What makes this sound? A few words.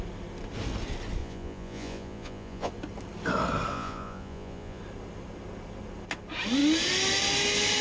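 shop vacuum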